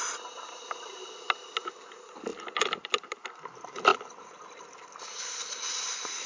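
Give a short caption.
Scuba diver breathing through a regulator underwater.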